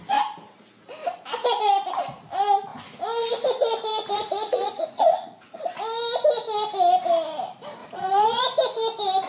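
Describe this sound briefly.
A baby laughing hard in repeated bursts of giggles and belly laughs.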